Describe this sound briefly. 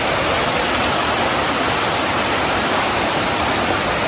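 Steady rush of a mountain river flowing over boulders.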